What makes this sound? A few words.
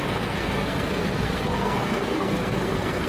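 train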